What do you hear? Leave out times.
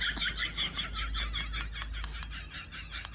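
Kitten suckling on a person's skin.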